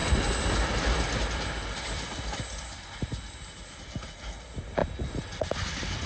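Container freight train rolling away on the rails, its wheel rumble fading steadily over the first three seconds. Then come a few scattered sharp clicks, the loudest about two-thirds of the way in.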